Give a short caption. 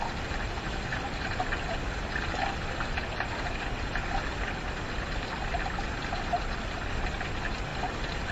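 Small backyard waterfall: water spilling off a flat metal ledge and trickling down a stone wall, faint and steady.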